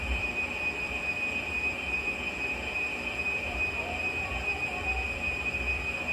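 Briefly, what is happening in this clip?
Electric stand mixer beating cake batter.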